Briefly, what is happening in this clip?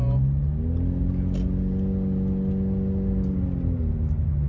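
Car engine and tyres on a snowy road heard from inside the cabin: a steady low road rumble.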